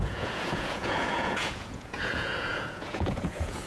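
Light knocks and rubbing as a molded car headliner panel is worked through a door opening, with a sharp knock just after the start and another about three seconds in, and soft breathing close to the microphone between them.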